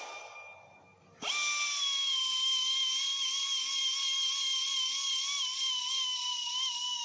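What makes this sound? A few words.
die grinder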